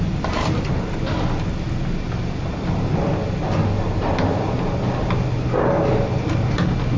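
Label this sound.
lift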